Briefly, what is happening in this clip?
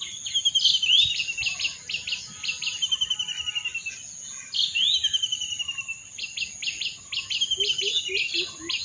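Birds singing.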